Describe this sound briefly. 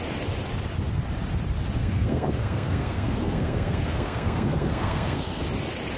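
Ocean surf washing and breaking in the shallows, with wind buffeting the microphone.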